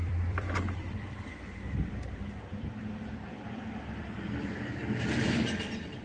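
Handling noise from the cabin air filters being worked out of their housing behind the glove box: two sharp plastic clicks about half a second in and a scraping rustle around five seconds in, over a low rumble.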